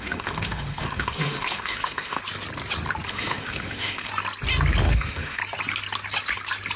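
Small pet-bird fountain running: water jets falling back into the basin with a steady trickle and splash. A low thump comes about four and a half seconds in, and a few short high finch chirps near the end.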